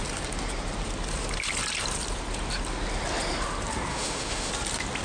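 A small dog wading into a shallow garden pond: a splash about one and a half seconds in, then faint sloshing of water around its legs.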